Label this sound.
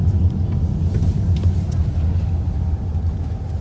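car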